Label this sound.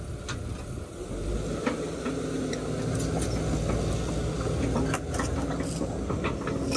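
excavator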